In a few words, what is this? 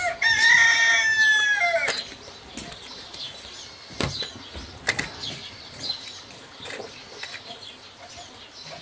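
rooster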